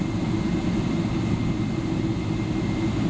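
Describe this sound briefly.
Cabin noise of a Boeing 777-300ER taxiing, its GE90-115B engines at idle: a steady, dense low rumble with a thin, steady high tone above it.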